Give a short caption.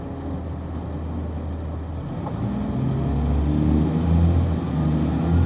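Cummins ISC diesel engine of a 1999 NovaBus RTS transit bus heard from on board, running with a steady low drone for most of the stretch.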